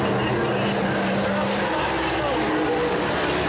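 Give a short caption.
Dirt Super Late Model race cars' V8 engines running hard around a dirt oval, several cars together in a steady loud din whose pitch rises and falls as they pass.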